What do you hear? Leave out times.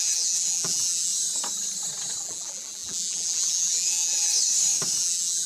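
Loud, high-pitched mechanical whirring with a few sharp clicks.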